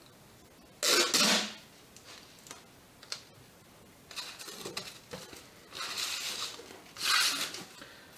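Packing tape pulled off the roll in one loud rasp about a second in, then the crinkle and scrape of foil-covered cardboard panels being handled.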